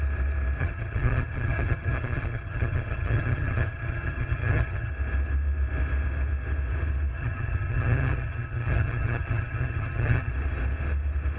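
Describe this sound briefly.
Ultralight aircraft's engine and propeller running steadily in flight, a constant drone heard from inside the cockpit.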